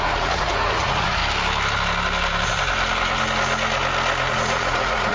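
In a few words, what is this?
toy gun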